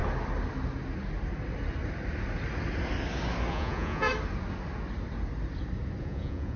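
Steady low road and engine rumble of slow-moving traffic, with one short car-horn toot about four and a half seconds in.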